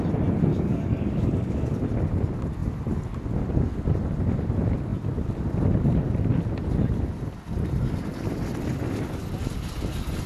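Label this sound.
wind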